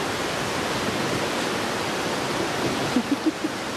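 Steady rushing of water in a canyon river, the continuous noise of a waterfall or rapids heard from a boat on the water. A few short pitched blips come about three seconds in.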